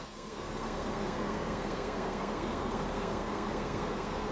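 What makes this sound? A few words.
tram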